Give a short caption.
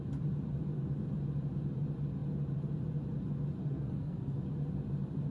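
Steady, loud cabin rumble of an Airbus A380-841 in cruise flight, airflow and engine noise heard inside the cabin at a window seat over the wing.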